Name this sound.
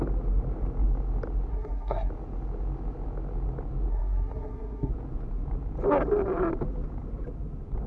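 windscreen wiper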